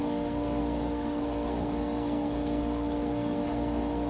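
A steady hum that holds one even level throughout, with a few faint, light clicks.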